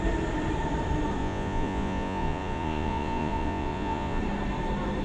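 SMRT C151 metro train running along the platform as it pulls into the station: a steady low rumble of wheels on rail, with a whine of several steady tones from its motors over it.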